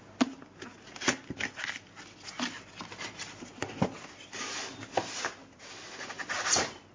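A cardboard graphics-card box being opened and handled: scattered knocks and taps of cardboard, with two brief scraping rustles of cardboard sliding against cardboard in the second half.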